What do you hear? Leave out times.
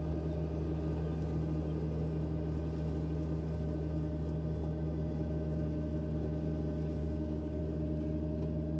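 Kubota B1161 compact tractor's diesel engine running at a constant speed: a steady, unchanging hum with no rise or fall in pitch.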